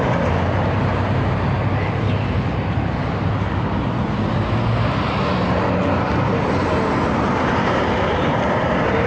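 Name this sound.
car engine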